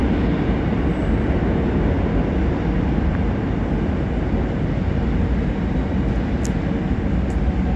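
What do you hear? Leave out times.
Seoul Metro Line 5 subway train running away down the tunnel: a steady rumble of wheels and motors with a hum of several steady tones, slowly fading as it goes.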